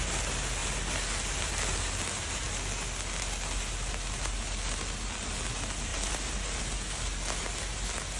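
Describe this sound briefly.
Sparkler sticks burning with a steady hissing crackle of sparks, over a low rumble.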